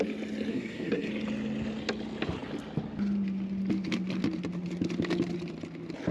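Steady hum of a small electric motor on the boat, dropping slightly in pitch about halfway and stopping near the end. Over it come scattered clicks and knocks of a dip net being worked in and out of the live well to scoop white bait.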